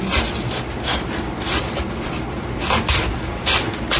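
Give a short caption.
Handling sounds as artificial greenery is pushed into a floral-foam box.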